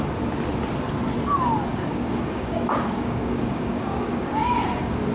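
Crickets trilling in one steady, high-pitched chorus, with a few short sliding calls over it about one and a half, three and five seconds in.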